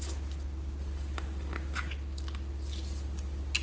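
Hands handling a hard plastic Hello Kitty toy: scattered light clicks and scrapes of fingers and nails on the plastic, with a sharper click near the end, over a steady low hum.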